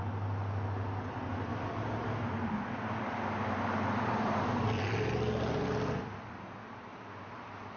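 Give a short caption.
1995 Chevy van's V8 engine and exhaust running as the van drives past on the street, swelling and fading with each pass, with other road traffic.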